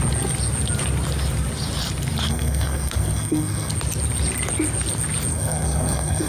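A group of kittens eating cooked rice from a metal tray: faint scattered chewing and lapping with small clicks, and two sharper clicks about three and four seconds in, over a low steady rumble.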